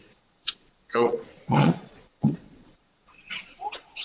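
A sharp click, then three short, low, pitched vocal sounds a little over half a second apart, fairly faint.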